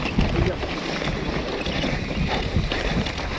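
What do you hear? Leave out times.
Wind buffeting the camera microphone during a fast mountain-bike descent, with the bike rattling and knocking over a bumpy dirt trail.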